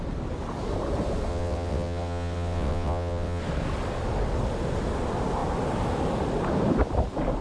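Ocean surf washing and sloshing right at the microphone at water level, with wind noise on the microphone. About six and a half seconds in, a few sharp splashes as a wave breaks over it.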